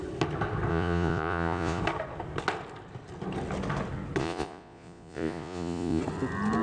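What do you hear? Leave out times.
Skateboards rolling on concrete, with repeated sharp clacks of boards popping and landing tricks.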